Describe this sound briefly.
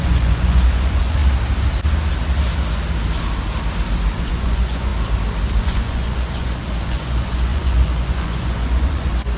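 Small birds chirping.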